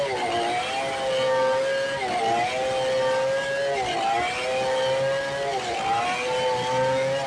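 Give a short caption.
Stihl 070 two-stroke chainsaw cutting lengthwise through a squared red meranti log at high revs.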